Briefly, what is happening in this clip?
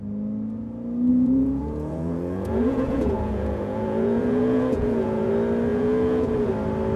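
Ferrari 488 Pista's twin-turbo V8, with Fabspeed sport catalytic converters and Valvetronic dual-tone exhaust, under full-throttle acceleration. The pitch climbs and drops back at each upshift. It is heard from inside the cabin.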